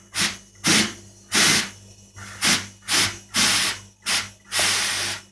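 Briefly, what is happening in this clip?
Gravity-feed paint spray gun, fed by a homemade compressor's gas-cylinder air tank, hissing in about eight short blasts as the trigger is pulled again and again, the last one longest.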